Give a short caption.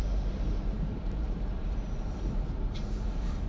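Steady low rumble of a car driving, heard from inside its cabin, with a few brief higher swishes scattered through.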